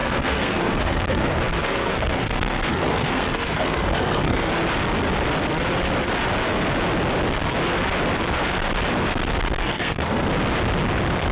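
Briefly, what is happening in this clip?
Snowmobile engine running as the machine moves along a trail, buried in heavy wind buffeting on the microphone; very loud and distorted, with no breaks.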